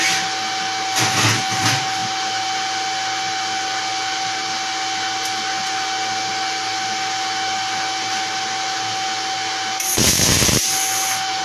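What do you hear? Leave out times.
A welding machine's cooling fan running with a steady hum.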